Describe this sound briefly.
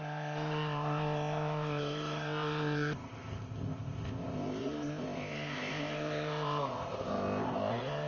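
Small moped scooter engine buzzing steadily at high revs as it is ridden off-road.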